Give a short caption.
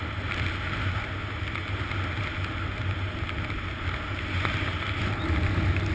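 Wind rushing over a helmet-mounted action camera while riding downhill, with the hiss and scrape of edges sliding on packed snow and a few small bumps along the way.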